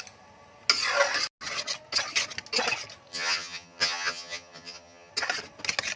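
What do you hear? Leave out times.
Metal spatula stirring pieces of meat curry in a steel pot: irregular scrapes and clinks of the spatula against the pot.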